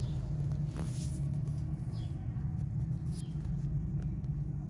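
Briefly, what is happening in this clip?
Cat purring, a steady low rumble while the kittens nurse.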